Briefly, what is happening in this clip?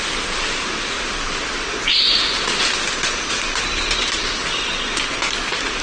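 Lion-tailed macaques moving through forest foliage.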